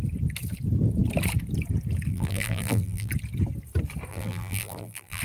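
Seawater sloshing and lapping close to the microphone, a continuous low churning with scattered small knocks and splashes.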